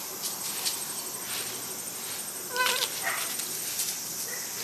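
A pet's short call about three seconds in, followed by a fainter second call that falls in pitch.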